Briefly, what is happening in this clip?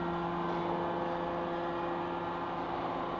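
Hydraulic power unit of a double-ram metal baler running, a steady hum that holds one pitch throughout.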